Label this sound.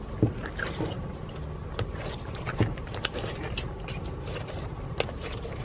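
slime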